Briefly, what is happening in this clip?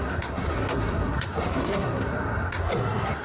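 Several sharp metal clanks and clicks from a hook and chain hoist knocking against a stainless-steel crawfish boiler and its mesh basket as it is worked and lifted. Under them runs the steady low noise of the boiling rig.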